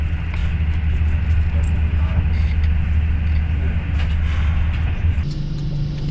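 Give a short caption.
Steady low rumble of a moving passenger train heard from inside the sleeper carriage.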